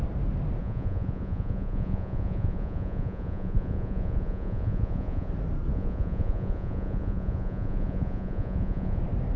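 Honda Cub 125 cc single-cylinder motorcycle engine and exhaust running steadily while riding along, with wind on the microphone.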